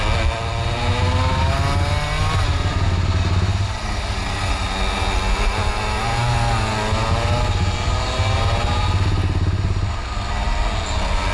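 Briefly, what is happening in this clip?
A 125 cc two-stroke kart engine heard onboard at full race load. Its revs climb and drop several times as the kart accelerates down the straights and lifts for the corners, over a steady low rumble.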